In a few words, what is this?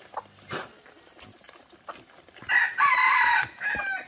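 chicken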